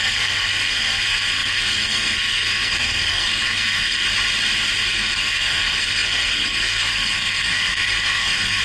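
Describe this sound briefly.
Steady hiss.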